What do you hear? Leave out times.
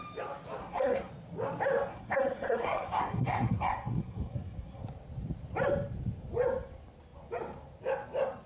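A dog barking over and over in quick runs of short barks.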